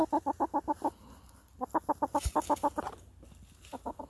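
A hen clucking in quick runs of short, rapid clucks, about eight a second, three runs with short pauses between.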